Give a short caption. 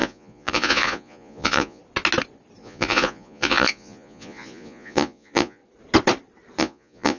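Carving chisel cutting into a teak panel under light, rapid mallet taps.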